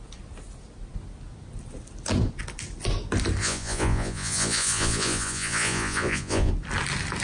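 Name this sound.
slime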